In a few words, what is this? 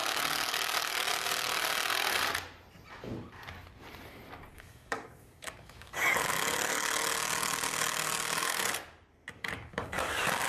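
impact driver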